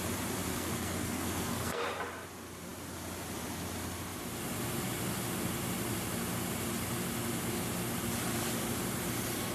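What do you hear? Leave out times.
Sandingmaster KCSB-1300 51-inch single-head wide belt sander running steadily, with a constant loud whir of the sanding belt and motors as a glued-up panel travels through on the conveyor.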